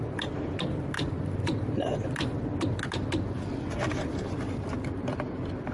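Sharp, irregular clicks and clacks of an outboard's remote throttle/shift control lever being worked through its detents. Near the end the key is turned and the Mercury outboard's starter begins cranking the engine over.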